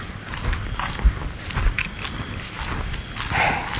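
Footsteps of a person walking on an asphalt road, a scatter of soft, irregular steps, with a brief rustle of a carried bag near the end.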